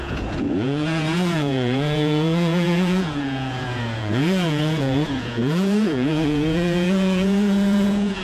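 Husqvarna 125 two-stroke motocross engine revving hard and easing off in turn, its pitch climbing and dropping again and again, with a few quick blips about four and a half to six seconds in.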